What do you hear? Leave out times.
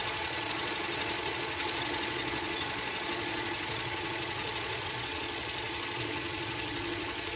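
Drill press spinning a Stew-Mac Safe-T-Planer cutter disc, planing the face of a wooden block clamped in a vise.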